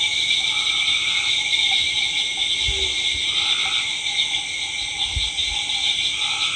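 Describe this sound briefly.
Evening chorus of crickets and other insects, a steady high-pitched drone, with frogs trilling steadily lower down.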